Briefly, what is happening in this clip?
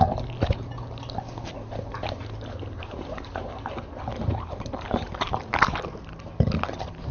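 A dog eating close to the microphone: irregular wet chewing, smacking and crunching.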